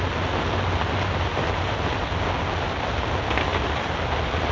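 Steady rain falling on a pop-up canopy tent overhead, with a low hum underneath. A brief small sound about three and a half seconds in.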